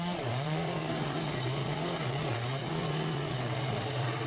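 Gasoline chainsaw running loud and steady while cutting through wooden planks, its engine pitch dipping briefly twice as the chain bites into the wood.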